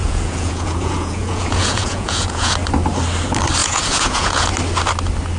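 Irregular sharp clicks and scrapes close to the microphone, clustering from about two seconds in, over a steady low rumble. This is handling and water noise on board a kayak.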